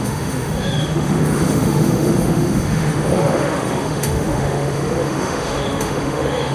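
Wind gusting in surges over the microphone, with a steady low hum underneath and a few faint short high chirps.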